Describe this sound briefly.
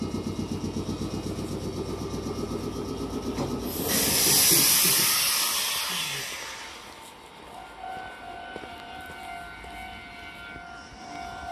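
The air compressor of a red Meitetsu electric train standing at the platform runs with a rapid, even thumping that grows louder.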